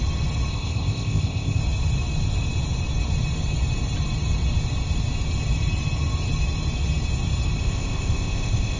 Hiss from gas exhaust, home. Zoom H2 internal mics.